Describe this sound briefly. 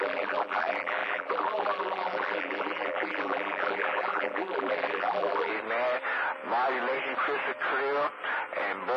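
Voices coming over a CB radio receiving long-distance skip.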